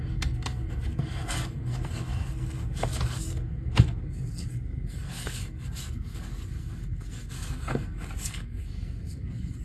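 Paper and card rustling and light taps as photo cards and album inserts are handled and shuffled on a desk, with one sharper tap about three and a half seconds in, over a steady low hum.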